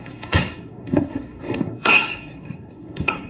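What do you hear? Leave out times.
Hands working thin raw beef slices into a wet marinade in a glass dish: quiet squishing and small clicks.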